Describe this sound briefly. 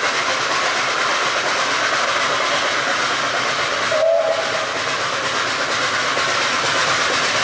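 Narrow-gauge Garratt steam locomotive NG/G16 No. 87 working a passenger train, over the steady noise of the train running.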